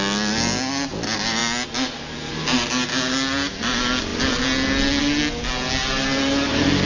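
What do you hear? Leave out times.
KTM dirt bike and ATV engines accelerating, the pitch climbing through each gear and dropping back at every shift, several times over.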